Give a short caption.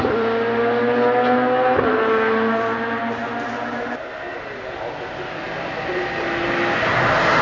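Race car engines at full throttle up a hill-climb course, one car after another. Each engine's pitch climbs through a gear.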